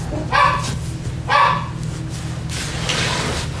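A dog barking twice, about a second apart, followed by a soft rustling noise.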